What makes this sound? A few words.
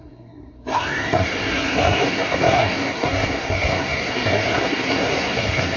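hand mixer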